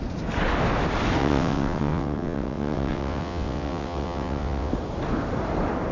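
Surf washing up the beach with wind buffeting the microphone; the rush of water swells about half a second in and again a little after five seconds.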